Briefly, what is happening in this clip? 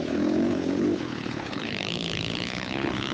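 Dirt bike engine at race pace, heard from an on-board camera: the engine note rises and falls as the throttle is worked, and several times it drops back sharply when the rider rolls off before pulling hard again. A hiss of wind and sand comes and goes over the engine.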